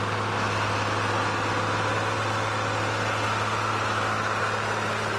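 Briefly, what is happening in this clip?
Case IH 956 XL tractor's six-cylinder diesel engine running steadily while pulling a trailer across a soft field, its note shifting slightly a few times.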